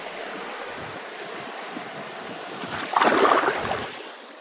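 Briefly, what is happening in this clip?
Gentle waves washing onto a sand bank in a steady hiss.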